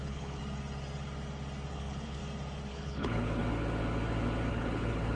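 Kubota tractor's diesel engine running steadily, heard from inside its cab. The engine sound becomes louder about two and a half seconds in.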